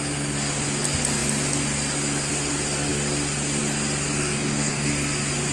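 Steady background hum with an even hiss, with a few faint ticks about a second in.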